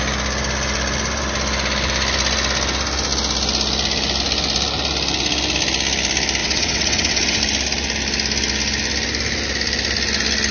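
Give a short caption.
Caterpillar E120B hydraulic excavator's diesel engine running steadily at an even speed, with no change in pitch or level.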